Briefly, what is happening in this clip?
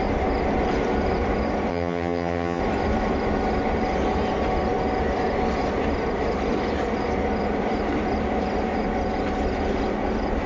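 EMD GP9 and GP18 diesel-electric locomotives, each a 16-cylinder 567 engine, running under load as they pull a freight train past.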